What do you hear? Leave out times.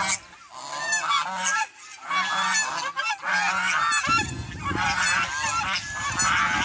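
A flock of domestic geese honking, many short calls overlapping without a break.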